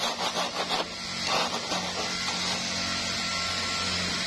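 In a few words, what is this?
trowel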